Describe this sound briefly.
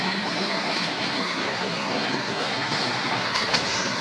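Steady outdoor background noise.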